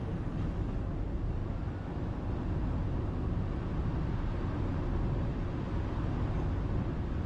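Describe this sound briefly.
A car driving along a road, heard from a camera mounted on its bonnet: a steady rumble of engine, tyres and wind on the microphone.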